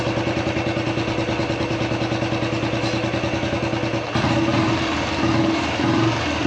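Royal Enfield single-cylinder motorcycle engine idling with an even beat, then revved in a few short throttle blips from about four seconds in.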